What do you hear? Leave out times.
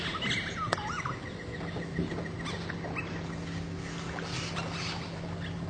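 Scattered wild bird calls and chirps over a steady low hum, with a run of quick even pips and a single sharp click early on.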